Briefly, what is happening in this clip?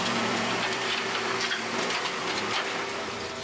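Diesel engine of a Liebherr crawler excavator running and picking up revs under hydraulic load as it digs and swings.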